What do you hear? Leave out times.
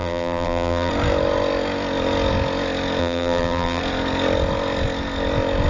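80cc two-stroke motorized-bicycle engine running steadily at cruising speed, with wind buffeting the microphone.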